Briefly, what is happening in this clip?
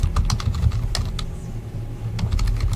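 Computer keyboard typing.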